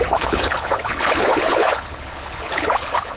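Water splashing and sloshing.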